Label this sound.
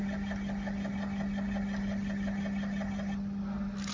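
filling machine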